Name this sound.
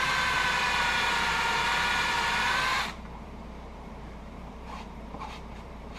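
drill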